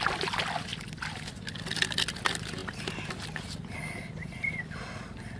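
Crackly rustling and clicking of plastic handling as fish strung on plastic bottles are lowered into a woven plastic sack, busiest in the first three seconds and dying down after that.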